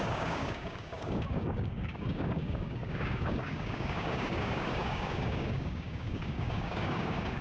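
A rockslide coming down onto a road: a loud, continuous rumble of falling rock and debris, with a few sharper crashes.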